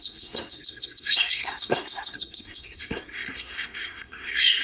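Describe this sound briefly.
Young lutino cockatiel giving rapid, repeated begging chirps while being hand-fed through a syringe tube, with a couple of brief pauses.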